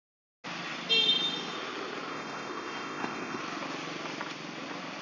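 Motor vehicle traffic running steadily, with one short vehicle horn toot about half a second in. All sound drops out briefly just at the start.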